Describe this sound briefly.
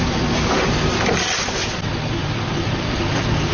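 A boat's engine drone running steadily.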